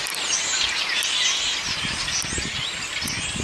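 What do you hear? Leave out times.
Outdoor ambience of several birds chirping and calling over one another.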